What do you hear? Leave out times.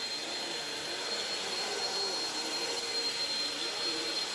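Bagless upright vacuum cleaner running steadily over a thick shag rug, a continuous motor whine whose pitch wavers as it works, with occasional crunchy crackles of debris being picked up.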